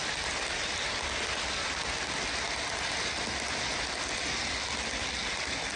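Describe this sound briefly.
An HO scale model freight train rolling past on sectional track.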